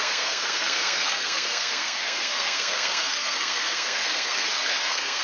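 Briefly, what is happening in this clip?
Steady rain falling on the leaves of the forest trees.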